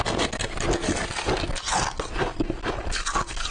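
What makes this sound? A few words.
spoon scraping ice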